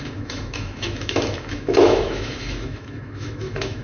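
A hand handling a styrofoam food tray: light clicks and rustles, with one louder knock about two seconds in.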